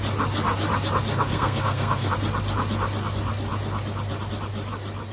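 Rhythmic scratching, several short strokes a second, over a low steady hum, slowly fading toward the end.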